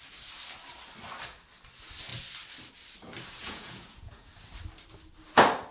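PVC wall panel rubbing and scraping against the tiles as it is slid and pressed into place, with a single sharp knock about five and a half seconds in.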